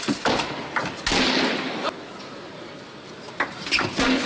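Table tennis rally: a celluloid ball clicking off the bats and table several times. About a second in there is a loud hit followed by a short rush of noise, then quieter, and a few more ball clicks near the end.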